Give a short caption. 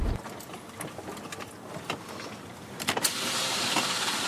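Car on a dirt road.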